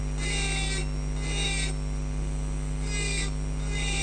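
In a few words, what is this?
engraving tool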